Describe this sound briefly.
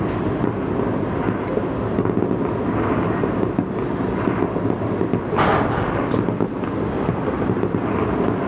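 Distant aerial fireworks bursting without pause, a dense run of overlapping bangs and pops with a few sharper cracks standing out.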